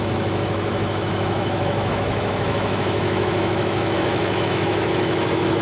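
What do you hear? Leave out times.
Fendt 411 Vario tractor's four-cylinder diesel engine running steadily as the tractor drives past, growing slightly louder as it comes close.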